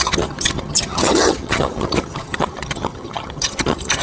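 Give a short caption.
Close-miked eating sounds of braised pork skin rolls: the sticky, gelatinous skin being pulled apart by hand and chewed.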